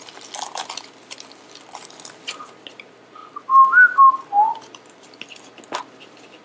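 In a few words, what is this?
cellophane wrapper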